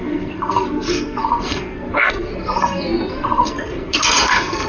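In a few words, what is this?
chirping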